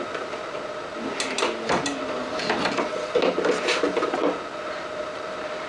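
Plastic clicks and clatter of an embroidery hoop being unlatched and slid off a Brother Stellaire embroidery machine's carriage. The clicks bunch up from about a second in and end with the sharpest knock about four seconds in. A faint steady hum runs underneath.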